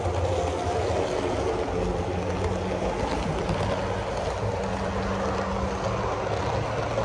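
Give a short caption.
HO-scale model train running past on its track: a steady motor hum with many small clicks of the wheels over the rails.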